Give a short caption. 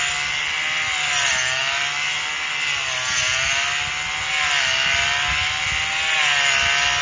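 Small two-stroke brush cutter engine running at working speed.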